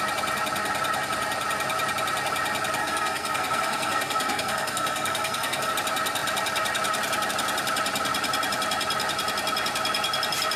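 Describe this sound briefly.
TOS FNK25A milling machine with a large face-milling cutter skimming the deck face of an aluminium three-cylinder cylinder head, a light cut of about two thousandths of an inch.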